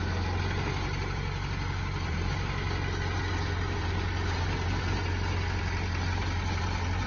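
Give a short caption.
Komatsu D20P bulldozer's diesel engine running steadily with a deep, even drone.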